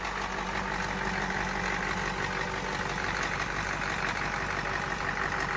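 Ford 7.3 IDI V8 diesel engine idling steadily, shortly after a cold start.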